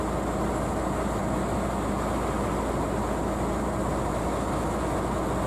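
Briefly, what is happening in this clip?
Steady hum and hiss of idling railway equipment from locomotives and a train standing at a platform, with a constant thin high whine and no change in level.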